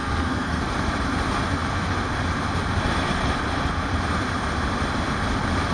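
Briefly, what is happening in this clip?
Motorcycle on the move: wind rushing over the microphone over the engine's low running note.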